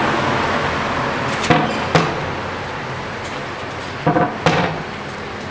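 Steady road traffic noise. Two pairs of sharp knocks come through it, the first about one and a half seconds in and the second about four seconds in.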